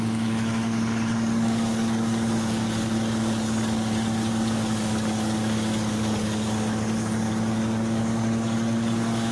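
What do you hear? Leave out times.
Small engine running steadily to drive a rice thresher.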